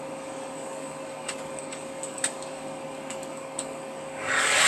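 Folded fabric being cut along a ruler, one cut about a second long near the end, over a steady faint hum with a few light ticks before it.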